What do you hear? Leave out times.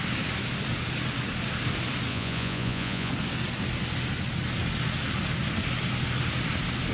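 Hurricane wind and heavy wind-driven rain, a steady rush of noise heard from inside a car.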